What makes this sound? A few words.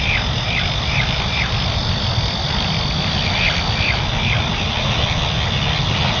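animal call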